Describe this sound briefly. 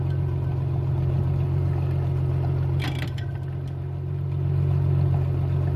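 Outboard motor running steadily out of the water on a trailer, cooled by a garden hose, with water splashing from the lower unit.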